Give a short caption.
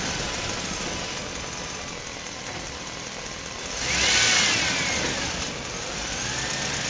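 Toy pickup truck whirring as it is rolled across the floor, in four spells, its whine rising and falling in pitch.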